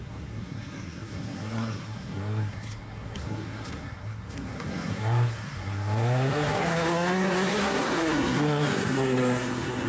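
Engine of a modified off-road 4x4 competition buggy driving through mud, running moderately at first, then revved hard about five and a half seconds in. The pitch rises and then eases off slowly near the end.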